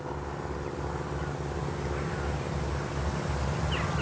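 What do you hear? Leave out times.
Distant Eclipse business jet's twin turbofans: a low, steady drone that slowly grows louder as the jet approaches.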